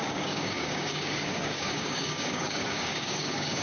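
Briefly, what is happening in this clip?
KC-200 king crab leg shell-opening machine running, a steady, even mechanical noise with no pauses.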